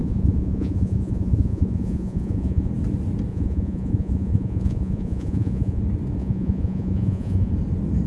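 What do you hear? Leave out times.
Steady low cabin rumble of an Airbus A340-600 on approach, engine and airflow noise from its four Rolls-Royce Trent 500 engines heard from inside the cabin, with a faint steady hum within it.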